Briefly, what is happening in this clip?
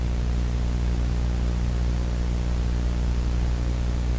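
Steady low electrical hum with a hiss over it, like the buzz of an old videotape.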